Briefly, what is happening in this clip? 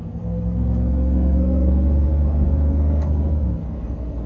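Supercharged 6.2-litre V8 of a 2021 Ram 1500 TRX accelerating, heard from inside the cabin.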